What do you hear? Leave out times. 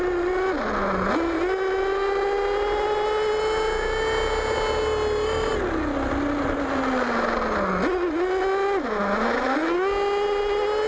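Small nitro engine of an HPI Savage XL RC monster truck, heard up close from on board, running at high revs under throttle.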